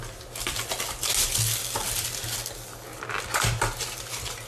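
A 2016 Bowman's Best baseball card pack being torn open by hand: wrapper crinkling and rustling, with two sharp rips, about a second in and again near the end.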